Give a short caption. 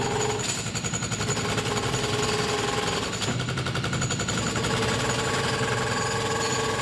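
Milwaukee MX Fuel cordless breaker hammering concrete.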